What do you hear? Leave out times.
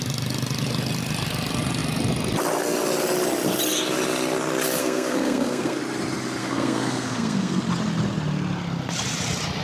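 Motorcycle riding on the open road: engine running under wind noise on the microphone.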